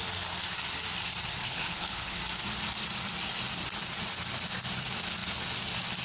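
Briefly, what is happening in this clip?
Pork steak slices frying in hot oil in a pan, a steady sizzle throughout.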